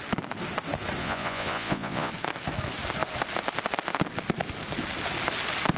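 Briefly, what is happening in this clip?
Aerial fireworks display: shells bursting with rapid, dense crackling and pops from their stars, over a steady hiss of burning effects.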